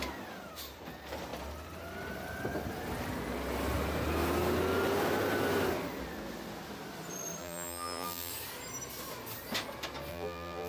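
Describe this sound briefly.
Automated side-loader garbage truck working its lifting arm: the diesel engine revs up and down again and again with a rising and falling whine, over a steady low rumble. Several sharp bangs come as carts are lifted, shaken out and set down.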